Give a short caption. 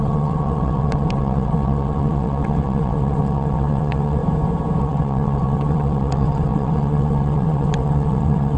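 Fishing boat's engine running steadily, a constant low drone.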